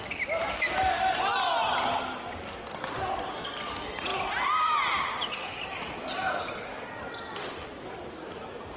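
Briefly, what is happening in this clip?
Badminton doubles rally in a large sports hall: short sharp racket strikes on the shuttlecock and court shoes squeaking on the wooden floor, with players' shouts and voices in the hall.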